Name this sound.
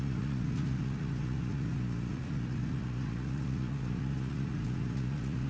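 tractor engine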